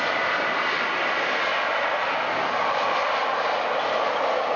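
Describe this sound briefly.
A Boeing 737-800's twin CFM56-7B turbofan engines running as the airliner rolls along the runway close by: a steady, loud jet noise with a faint high whine through it.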